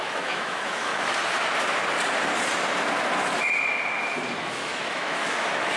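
Ice hockey rink game sound: skates scraping and carving on the ice and sticks clattering in a steady wash of noise. A short, high, steady tone sounds just under 4 s in.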